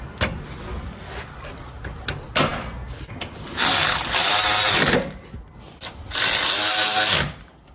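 Ratchet running the brake caliper bolts in, in two runs of about a second each, with a few sharp metal clicks and taps between.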